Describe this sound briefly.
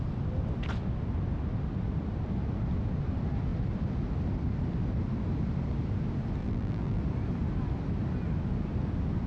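Steady low rumble of wind on the microphone over the wash of sea surf.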